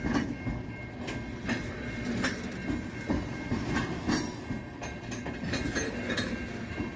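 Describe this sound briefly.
Freight cars of a manifest train rolling past at close range: a steady heavy rumble, with wheels clicking over the rail joints. Thin steady high tones run underneath, fitting the grade-crossing warning bell ringing.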